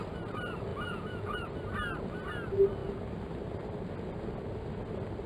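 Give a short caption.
A bird honking repeatedly.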